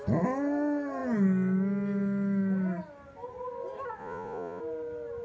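German Shepherd howling: a sharply rising howl that settles into a long, held low note, then softer wavering howls after about three seconds.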